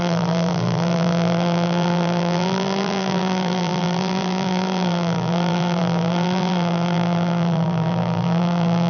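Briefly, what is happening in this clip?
Stihl MS 441 C-M Magnum chainsaw, a 70 cc two-stroke, bucking a downed dead tree into firewood rounds, its engine held at high revs with the pitch wavering as the chain works through the wood.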